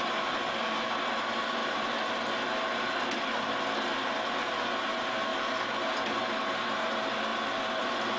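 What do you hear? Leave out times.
Small electric motor and plastic gears of a battery-operated rotating toy fishing game, whirring steadily as the pond of fish turns.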